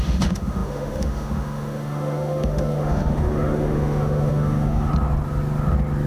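Single-engine piston warbird fighter flying toward the listener: a steady engine and propeller drone that grows gradually louder.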